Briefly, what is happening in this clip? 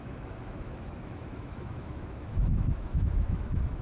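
Insects trilling in a high, fast, even pulse that runs on without a break, over a low background rumble.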